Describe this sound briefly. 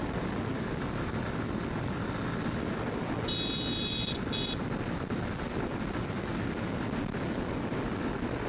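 Steady road noise of a motorcycle ride at speed: engine hum and wind rushing over the microphone.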